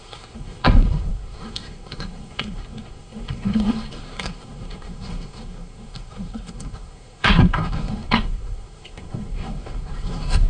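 Hands rummaging in a cloth stocking and handling small items: soft rustling and scratching with a few sharp knocks, the loudest about a second in and two more around seven and a half to eight seconds in.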